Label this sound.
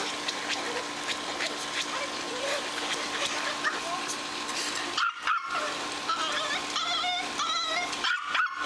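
dog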